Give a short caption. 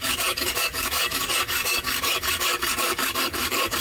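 Hand saw cutting through a dead branch for firewood, quick back-and-forth rasping strokes in several bouts with short pauses between.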